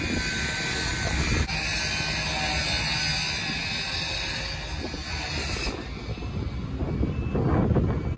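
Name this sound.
wind noise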